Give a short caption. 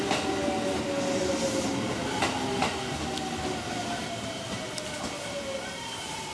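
JR Shikoku 7000 series electric train pulling into the platform and braking to a stop: a steady rumble with wheels clicking over rail joints, loudest while the cars pass.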